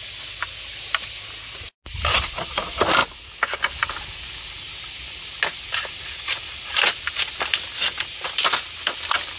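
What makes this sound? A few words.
clicks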